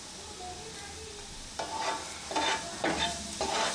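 Nylon slotted spatula scraping and scooping shredded stir-fried vegetables around a nonstick frying pan. It is quiet for the first second or so, then four or five short scraping strokes come in quick succession.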